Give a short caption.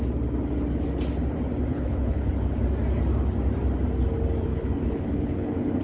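Ferry engines running, a steady low drone with a hum heard from inside the vessel, with a few faint clicks along the way.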